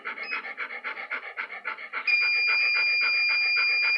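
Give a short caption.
A dog panting fast and steadily.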